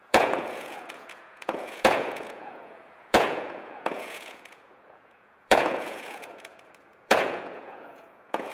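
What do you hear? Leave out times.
Jack of Clubs consumer fireworks cake firing shot after shot.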